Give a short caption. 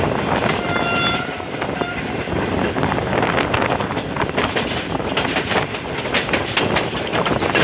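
Passenger train running along the track, heard from beside the coach: a steady rush of wheel and wind noise with constant fine clattering from the wheels over the rails.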